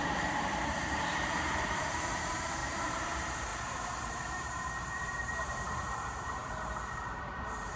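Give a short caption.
Ottawa Confederation Line light-rail train (Alstom Citadis Spirit) pulling out of the station.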